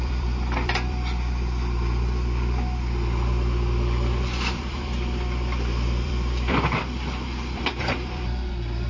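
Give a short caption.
JCB backhoe loader's diesel engine running steadily under load as the backhoe arm digs and swings soil, with a few short sharp knocks and clanks from the bucket and arm.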